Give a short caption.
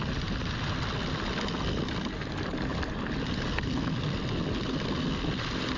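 Specialized Enduro full-suspension mountain bike rolling fast over a dry dirt and gravel trail: steady tyre crunch and rattling of the bike, with wind on the microphone.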